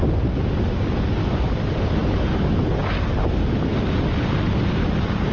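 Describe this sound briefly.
Wind rushing over an action camera's microphone on a motorcycle at road speed, a steady loud rumble with the bike's running and tyre noise buried in it. A few short bumps of noise stand out over the rumble.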